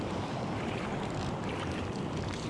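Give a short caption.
Steady rush of water running over a shallow trout-stream riffle.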